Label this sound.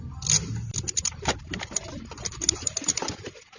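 hose clamp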